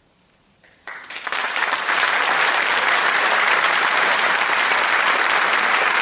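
Audience applause: about a second of silence after the final note, then clapping breaks out suddenly and swells to full, steady applause.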